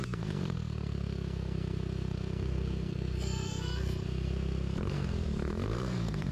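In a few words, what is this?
motorcycle engine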